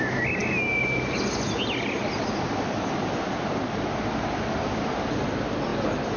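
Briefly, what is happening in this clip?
A steady, loud rushing noise.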